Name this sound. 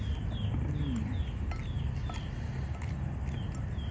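bird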